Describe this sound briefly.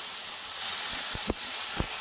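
Chicken pieces frying on onions in a stainless steel pan, a steady sizzle, stirred with a wooden spoon that knocks sharply against the pan a few times.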